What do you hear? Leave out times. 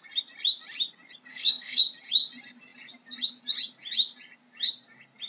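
Guinea pig squeaking.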